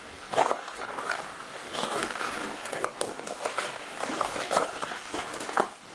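Spirit box sweeping through radio frequencies: a continuous hiss of static broken by many short, choppy fragments of sound.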